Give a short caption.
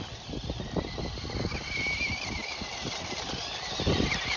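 Battery-powered RC monster truck driving over coarse gravel. Its electric motor and gears whine, rising and falling with the throttle, over the crunch and rattle of the tyres on the stones.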